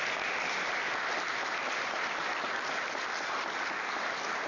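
An audience applauding: a steady round of many hands clapping.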